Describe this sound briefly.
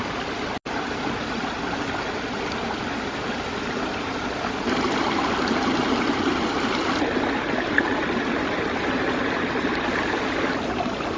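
Small woodland stream running and trickling into a clear pool: a steady sound of moving water whose level shifts a few times.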